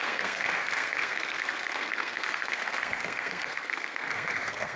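Audience applauding, a dense patter of many hands clapping that tapers off toward the end.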